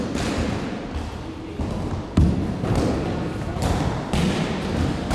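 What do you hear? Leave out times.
Punches and kicks smacking into a focus mitt and a padded arm shield: about a dozen sharp strikes at an uneven pace, each echoing briefly in a gym hall.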